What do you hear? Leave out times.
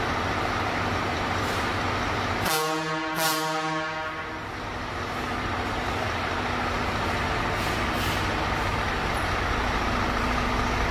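Scania truck diesel engine idling steadily.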